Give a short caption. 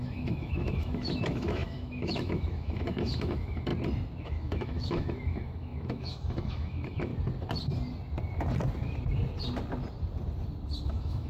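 Irregular clicks, taps and knocks of hand work on an intercooler pipe: a screwdriver turning worm-drive hose clamps and hands working a rubber coupler onto the pipe.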